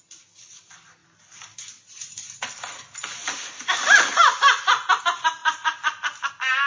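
A person laughing, quiet at first, then from about two and a half seconds in breaking into loud, rapid, rhythmic laughter, ending in a long high-pitched note. Faint scratchy rustles come before the laughter.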